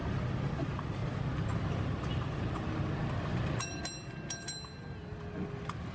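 Busy street traffic, with motorbikes and cars running in a steady low rumble. About four seconds in, a bell rings a few quick strokes.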